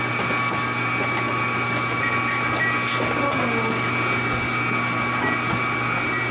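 Omega 8004 low-speed masticating juicer's motor running steadily with a constant hum, with a few faint light clicks.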